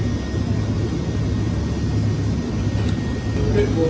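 A steady low hum fills the background, with a person quietly chewing a fried fish cake and a couple of faint clicks near the end.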